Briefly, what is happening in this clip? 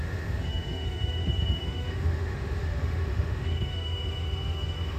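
Heavy construction machinery, a crane and boom lifts, running with a steady low engine rumble.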